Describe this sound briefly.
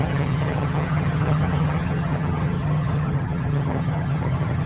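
Steady low rumble of a car driving, heard from inside the cabin as dashcam road and engine noise.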